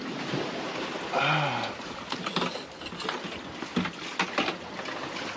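Steady rush of wind and water around a sailing yacht under way at sea. A short hummed voice comes about a second in, and a few light knocks follow later.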